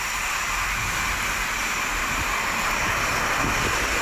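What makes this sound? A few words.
garden hose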